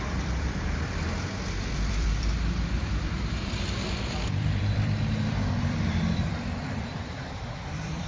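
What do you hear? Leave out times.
Road traffic.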